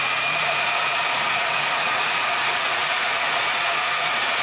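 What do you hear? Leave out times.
Benchtop band saw running with its blade cutting a row of closely spaced slots into a block. The low hum of the saw steps up and down several times as the cuts start and stop.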